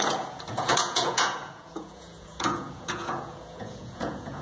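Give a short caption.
Irregular clicks, light rattles and knocks.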